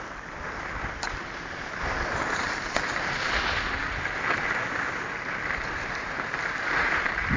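Skis hissing and scraping over hard-packed groomed snow as the skier slides downhill, a steady rushing noise. Near the end a much louder low rumble comes in.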